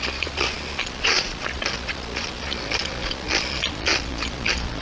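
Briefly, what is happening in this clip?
Someone chewing a crunchy ginger nut biscuit close to the microphone.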